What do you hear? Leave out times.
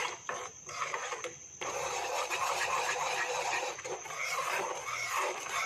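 Metal spoon stirring and scraping around a saucepan of passion fruit juice and sugar syrup boiling hard on a high flame, the syrup bubbling as it reduces and thickens.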